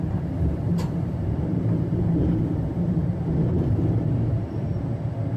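Bernina Express train running, a steady low rumble heard from inside the carriage, with one sharp click about half a second in.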